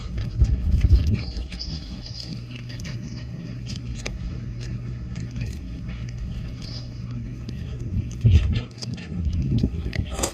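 Cat chewing dry kibble from a hand, with scattered small crisp crunches over a low rumble, and a louder low thump about eight and a half seconds in.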